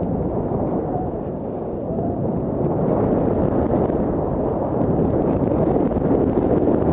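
Wind rushing over the camera microphone during a downhill ski run, a steady low rumble, with the skis scraping and hissing over packed snow.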